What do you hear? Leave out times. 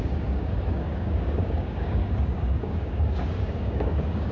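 Kone TravelMaster 110 escalator running under load, a steady low rumble and hum of the moving steps and drive, with a few light clicks.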